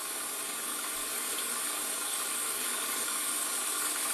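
Warco metal lathe running at about 900 RPM while its tool turns down a 10 mm silver steel bar: a steady machining hiss over the hum of the motor and gearing.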